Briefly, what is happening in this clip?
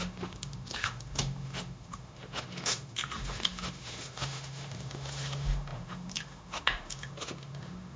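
Close-miked eating: chewing and biting, with irregular crunchy clicks and smacks over a low wavering hum.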